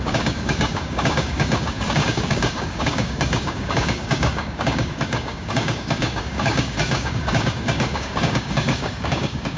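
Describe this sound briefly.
Long freight train of open-top gondola wagons rolling past close by, its wheels clattering over the rail joints in a continuous rapid clickety-clack, with a thin steady high tone running through the clatter.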